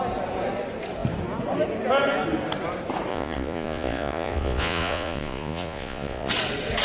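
Footfalls of longsword fencers on a sports-hall floor over voices in the hall. Near the end the two fighters close and exchange blows, and a quick run of sharp knocks is heard.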